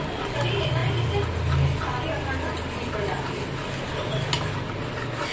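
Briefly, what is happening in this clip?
Flat metal spatula stirring melting butter and oil in a metal kadai, scraping the pan, with a couple of sharp clicks of metal on metal. A steady low hum runs underneath.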